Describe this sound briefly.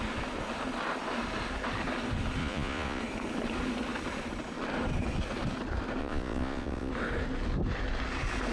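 Wind buffeting a GoPro's microphone while a 2016 Ibis Mojo HD3 mountain bike rolls down dirt singletrack, its tyres running over the trail with a steady hum and occasional sharp knocks and rattles over bumps.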